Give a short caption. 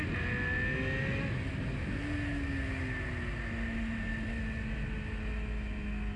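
Kawasaki Z900's inline-four engine through a full Akrapovic exhaust, heard on board while riding. The revs climb and drop again and again with throttle and gear changes.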